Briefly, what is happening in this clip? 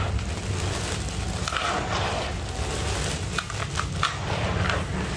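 Hands crumbling, squeezing and pouring dry gritty red sand mixed with concrete powder in a basin: continuous dry crunching and crumbling, with grit and powder pouring back into the basin.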